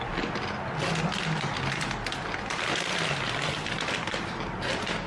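A crunchy corn chip being bitten and chewed: a fast, irregular run of crisp crunches and cracks.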